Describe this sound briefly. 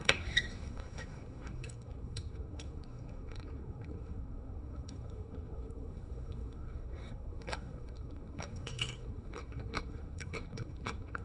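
Close-miked chewing of black bean sauce fried rice, with scattered sharp clicks of a wooden spoon against the pan.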